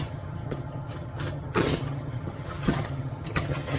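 A cardboard shipping box being opened with a box cutter and handled: a few scattered scrapes, rustles and small knocks of cardboard.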